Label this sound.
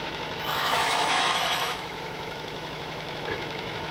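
power sander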